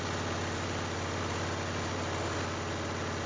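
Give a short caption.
A motorcycle's electric fuel pump hums faintly as it primes the fuel system.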